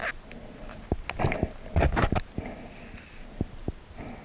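Underwater sound: scattered clicks and knocks with low gurgling water, and a quick cluster of loud sharp clicks about two seconds in, as a gloved hand handles fishing line close to the camera.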